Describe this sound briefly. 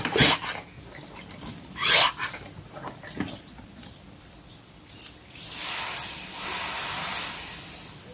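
Hand-pumped garden pressure sprayer hissing as it sprays through its lance nozzle under the pressure just pumped into the tank, atomising well.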